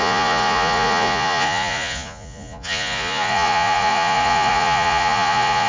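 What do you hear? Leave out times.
Metal lathe running with a steady whine while an M40x1.5 thread is screw-cut.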